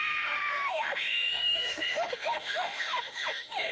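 A person laughing uncontrollably: two long high-pitched squealing laughs in the first two seconds, then a run of quick short laughs, about three or four a second.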